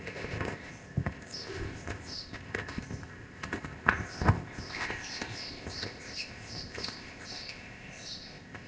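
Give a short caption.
Loose hay rustling as it is forked and shaken out with a metal hay fork.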